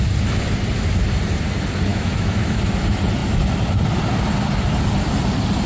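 Wind buffeting a phone's microphone outdoors: a steady, unevenly fluttering low rumble with a faint hiss above it.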